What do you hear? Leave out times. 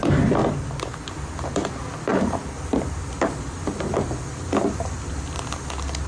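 Steel spoon stirring a thin curry mixture in an aluminium pot, with irregular scrapes and clinks of metal against the pot.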